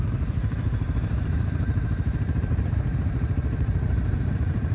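ATV engine running steadily close by, a fast even pulsing with no change in revs.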